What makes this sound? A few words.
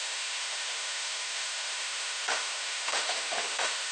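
knocking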